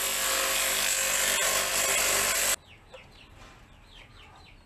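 Electric motor spinning a wooden disc with sandpaper pressed against its face: a loud, steady rasping hiss that cuts off abruptly about two and a half seconds in. After that it is quiet, with chickens clucking faintly in the background.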